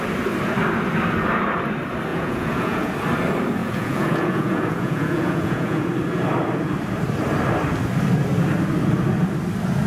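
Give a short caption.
Boeing 737-800 climbing out after takeoff: the steady noise of its two CFM56-7B turbofan engines.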